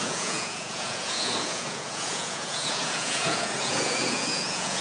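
Radio-control 4wd short course trucks racing, their electric motors whining up and down over a steady hiss.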